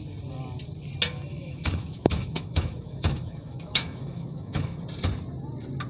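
Irregular sharp metallic clinks and taps, about ten of them, of a steel spatula against a flat-top griddle, over a steady low hum.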